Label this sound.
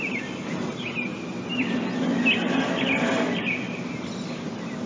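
refrigeration unit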